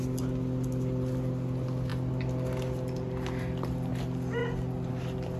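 A dog gives a short run of high whimpering yips about four and a half seconds in, over a steady low hum, with a few faint clicks and scuffs.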